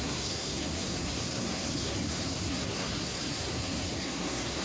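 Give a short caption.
1993 HANNA automatic car wash running: water jets spraying hard onto a car while hanging cloth curtain strips brush over it, a steady rush of water and machinery.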